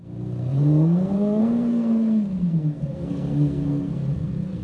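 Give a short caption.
Lamborghini Murciélago LP640's V12 engine as the car pulls away.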